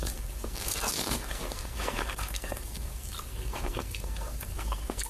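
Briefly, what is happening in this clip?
Close-miked eating by hand.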